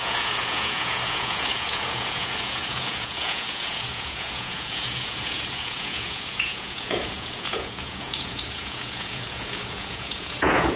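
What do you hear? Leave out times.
Eggplant omelette sizzling as it fries in oil in a pan, a steady hiss with small pops.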